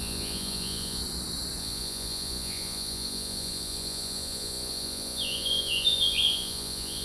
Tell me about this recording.
Mountain trail, Cicadas cry, Bird calls, Traffic Sound